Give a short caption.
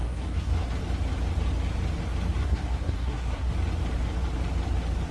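Steady low rumbling drone of a horror film's opening soundtrack playing on a television.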